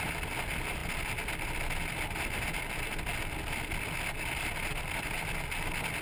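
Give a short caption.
Steady rush of wind and road noise from a Honda Gold Wing motorcycle towing a trailer at road speed, picked up by a camera mounted on the trailer, with no change in pace or distinct events.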